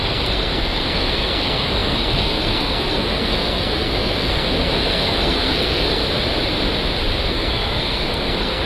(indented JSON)
{
  "title": "橋仔村, Beigan Township - sound of the waves",
  "date": "2014-10-13 16:38:00",
  "description": "Sound of the waves",
  "latitude": "26.23",
  "longitude": "119.99",
  "altitude": "182",
  "timezone": "Asia/Taipei"
}